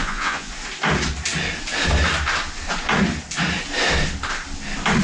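Resistance pull cords and their anchor knocking and rattling with each front crawl arm stroke, in irregular bursts about once a second.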